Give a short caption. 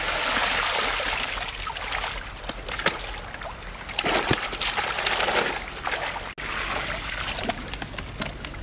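Water splashing and trickling, with irregular splashes and sloshes throughout.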